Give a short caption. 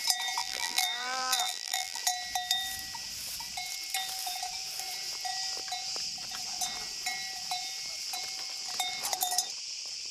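Bells on feeding sheep or goats clinking again and again as the animals move.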